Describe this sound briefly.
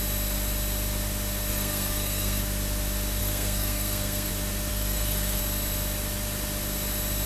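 Steady hiss and low hum with faint, thin high whining tones: the background noise of a silent cine film's transfer, with no sound of its own.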